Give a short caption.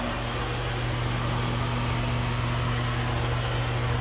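Bathroom exhaust fan running: a steady low electric hum under an even airy hiss.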